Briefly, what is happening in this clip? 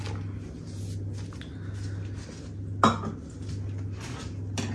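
A kitchen utensil knocking against a dish.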